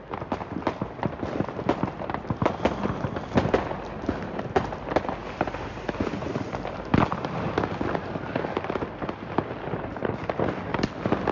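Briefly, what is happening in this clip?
Fireworks and firecrackers going off in rapid succession: a dense, continuous crackle of bangs and pops.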